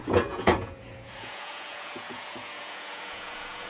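A man's voice finishing a phrase, then from about a second in a faint, steady hiss of background noise with no distinct sound in it.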